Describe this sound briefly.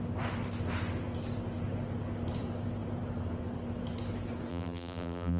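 Steady low electrical hum under scattered soft clicks and rustles from mouse use and handling at a computer desk.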